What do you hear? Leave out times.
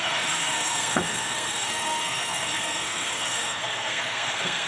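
Sawmill band saw running and cutting a big meranti batu log into boards, giving a steady metallic whine with saw noise.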